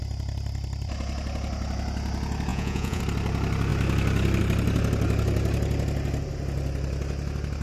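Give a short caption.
Mahindra 275 DI tractor's three-cylinder diesel engine running steadily under load as it pulls a tine cultivator through dry soil.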